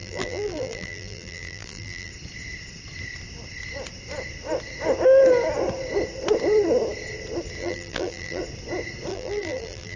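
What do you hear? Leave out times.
An owl hooting in repeated series.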